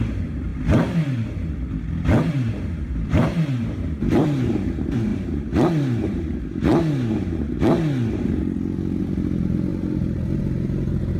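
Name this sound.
motorcycle exhaust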